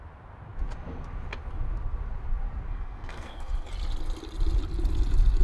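Water running from the spigot of a plastic water jug into an insulated bottle. It grows louder as the bottle fills, then cuts off abruptly at the end. A couple of clicks from the spigot come just before it starts.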